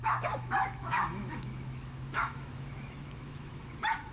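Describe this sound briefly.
Shetland sheepdogs barking and yipping in play. There are scattered single barks.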